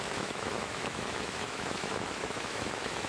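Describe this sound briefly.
Heavy rain falling steadily on forest foliage: a dense, even hiss of countless drops on leaves.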